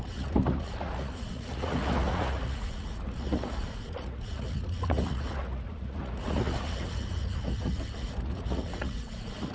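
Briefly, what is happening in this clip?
A fishing boat's outboard motor runs steadily at trolling speed, with wind and waves against the hull rising and falling in irregular surges.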